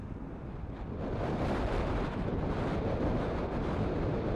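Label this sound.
wind noise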